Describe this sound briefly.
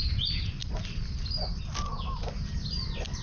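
Small birds chirping and calling over and over.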